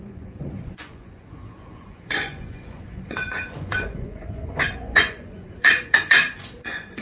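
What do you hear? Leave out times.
Irregular light metallic clicks and clinks of steel valve buckets and shims being set into a BMW S38B36 cylinder head.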